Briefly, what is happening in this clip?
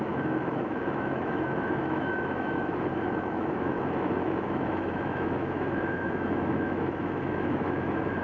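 Fire-department medevac helicopter running on the ground: a steady turbine whine over the turning main rotor.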